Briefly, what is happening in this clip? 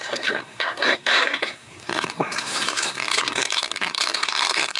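Close, continuous crackling of a small twig fire burning under a mess tin lid.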